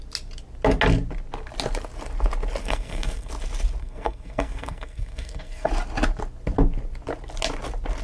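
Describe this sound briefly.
Plastic shrink wrap being torn off a sealed trading-card box and crinkled in the hands.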